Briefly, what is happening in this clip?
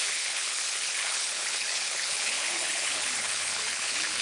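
Turmeric-coated fish pieces frying in hot mustard oil in a kadai: a loud, steady sizzle that starts suddenly as the fish go into the oil.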